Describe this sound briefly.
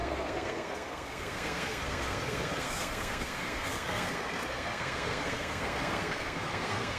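Freight train hauled by diesel locomotives passing close by.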